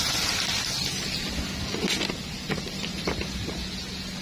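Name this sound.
frying food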